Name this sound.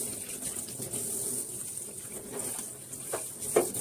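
water tap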